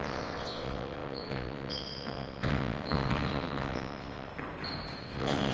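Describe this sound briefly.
Basketball shoes squeaking on a hardwood gym floor in many short, high chirps, with the ball bouncing and players' voices in the hall.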